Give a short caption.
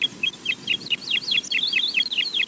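Osprey calling.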